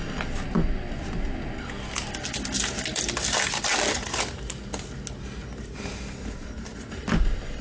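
Wrapper of a Donruss football card pack crinkling and tearing open, in a run of rustles about two to four seconds in, with a couple of light clicks before and after.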